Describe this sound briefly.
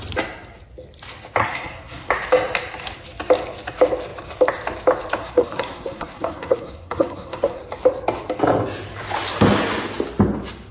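Hand tools working on an old wooden desk frame: scattered scraping and clicking.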